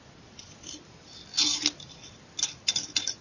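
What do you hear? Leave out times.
Light metal clicks and a short scrape from a catch can's thin metal dipstick being slid into and handled in its port on the machined metal oil catch can.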